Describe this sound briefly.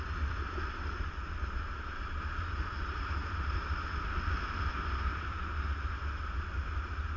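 Wind buffeting the camera microphone on a moving motorcycle, with steady engine and road noise underneath.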